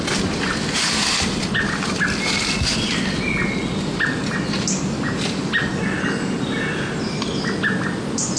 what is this
Soundscapes > Nature
030 BAMBOO BLACKBIRD BIRDS WIND
bamboo, birds, blackbird, wind